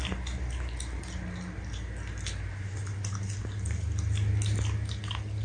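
Golden retriever puppy licking and chewing at a pink rubber Kong Puppy Pacifier stuffed with frozen puppy food, giving many small wet clicks of tongue and teeth on the rubber, over a low steady hum.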